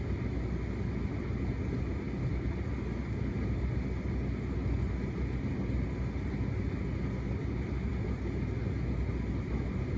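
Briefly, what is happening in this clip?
Hotpoint SUTCD97B6PM condenser tumble dryer running mid-cycle: the motor and drum turning with a steady low rumble and hum that does not change.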